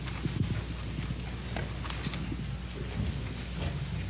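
Bible pages being turned on a wooden lectern: a few soft knocks in the first second, the last one loudest, then faint rustling and ticks, over a steady low room hum.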